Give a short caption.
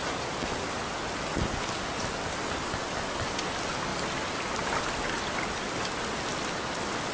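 Steady rain: an even hiss with scattered sharper drop ticks.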